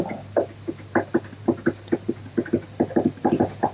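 Fingers tapping the rubber pads of a Novation MIDI controller: a faint, irregular run of soft taps, several a second.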